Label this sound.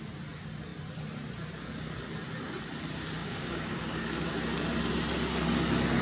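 vehicle engine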